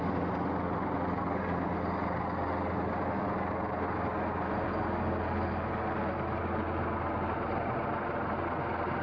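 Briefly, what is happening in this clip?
Large twin-turbine Super Puma-family military helicopter flying overhead. Its rotors and turbines make a steady, even drone that holds through the whole stretch.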